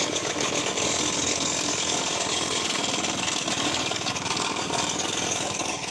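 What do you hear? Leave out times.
Petrol-engined vibratory plate compactor running steadily at full throttle, its small single-cylinder engine and vibrating plate giving a loud, fast-pulsing buzz as it compacts loose sand.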